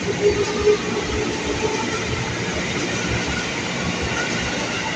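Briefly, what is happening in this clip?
Steady hum of a stationary ex-JR 205 series electric commuter train standing at the platform with its doors open.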